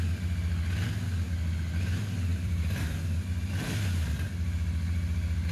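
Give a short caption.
Royal Enfield Continental GT 650's 648 cc parallel-twin engine running through freshly fitted aftermarket Red Rooster silencers, idling with a deep, steady exhaust note and repeated throttle blips.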